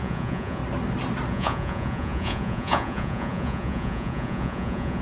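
A steady low mechanical hum with a few short, sharp metallic clicks, about five of them in the first four seconds, as the handle of a 20-ton bottle jack on a shop press is pumped to press a U-joint into an axle-shaft yoke.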